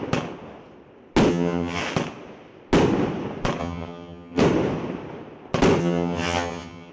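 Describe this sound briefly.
A 142-shot, 1.2-inch consumer firework cake firing its aerial shells one after another.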